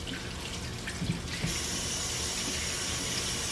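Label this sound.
faucet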